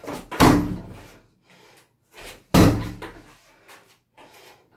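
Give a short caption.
Strikes landing on a hanging heavy punching bag.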